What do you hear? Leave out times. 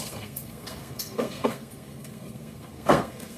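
Scattered classroom handling noises: several short knocks and rustles as students shift chairs and hang book bags on the chair backs.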